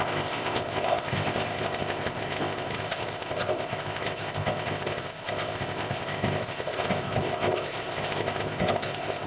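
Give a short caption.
Steady rain pattering, with a fine, rapid ticking of drops hitting a window and nearby surfaces.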